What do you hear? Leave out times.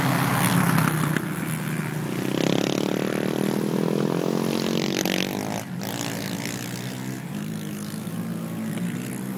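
Racing ATV engines revving hard as quads lap an ice oval. The engine notes rise and fall repeatedly as machines accelerate, shift and pass by.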